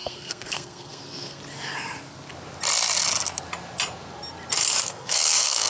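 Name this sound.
ratchet wrench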